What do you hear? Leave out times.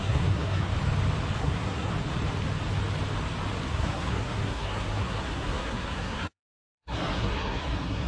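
Lake fountain's water jets falling back onto the lake: a steady hiss of spray and splashing.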